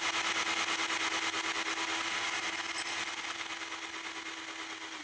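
Electric drill spinning a long, thin twist bit through the knuckles of a wooden hinge, running at one steady speed with a high whine, then stopping abruptly near the end.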